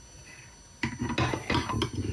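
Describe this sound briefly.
Metal spoon clinking against a ceramic soup bowl while stirring thick soup: sharp clicks in small groups, with soft stirring noise between them.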